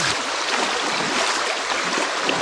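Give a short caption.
Creek water rushing over rocks, a steady even noise.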